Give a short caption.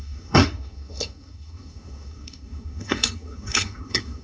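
A bee buzzing steadily near the food, a faint continuous hum.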